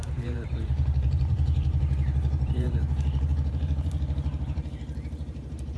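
A low, steady engine hum with a fast pulse, loudest in the first couple of seconds and easing off toward the end.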